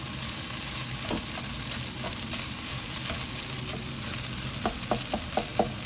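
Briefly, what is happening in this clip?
Minced meat, egg and carrot sizzling in a nonstick wok while a spatula stirs and turns them.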